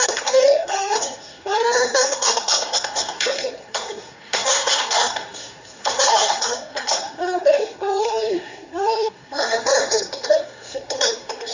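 A baby laughing hard, in a string of quick bursts of belly laughter with short breaks to catch breath.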